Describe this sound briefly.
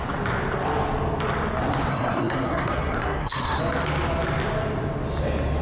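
Table tennis balls clicking off paddles and tabletops in rapid, irregular strikes from several tables rallying at once.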